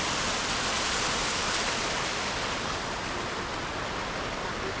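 River rapids: water rushing over rocks and foaming white, a steady, even rushing noise.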